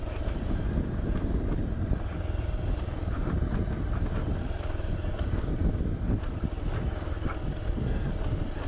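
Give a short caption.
Motorcycle engine running steadily at low speed over a rough stone and dirt track, with a heavy, constant wind rumble on the helmet-mounted microphone.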